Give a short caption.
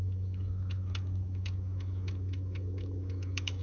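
A small knife scraping old silicone sealant off a car's oil pan flange, making irregular sharp ticks and light scrapes. A steady low hum runs underneath.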